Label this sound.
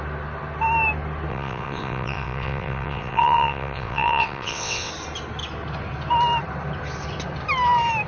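monkey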